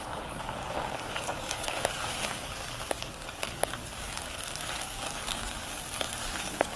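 Golf cart rolling slowly past on a paved lane: a crackling hiss with scattered sharp clicks.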